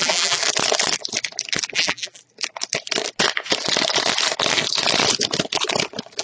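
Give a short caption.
A Yu-Gi-Oh! Legendary Duelists booster pack's foil wrapper crinkling and being torn open by hand.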